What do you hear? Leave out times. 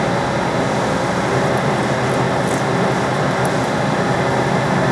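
Metal lathe running with a form tool taking a cut on a spinning threaded steel part, a steady machine hum and cutting noise without chatter, with a few faint ticks of chips.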